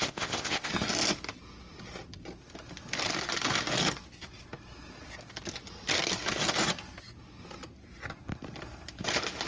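Plastic sleeve of graham crackers crinkling in four separate bursts as crackers are pulled out of it.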